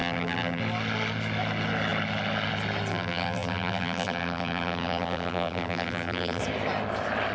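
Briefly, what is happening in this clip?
Piston-engined propeller fighter plane flying by at full power: a loud, steady engine-and-propeller drone with a strong low hum.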